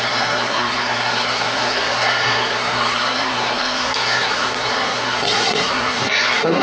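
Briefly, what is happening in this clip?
Steady electrical mains hum.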